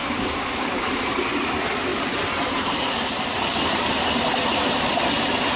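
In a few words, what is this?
stream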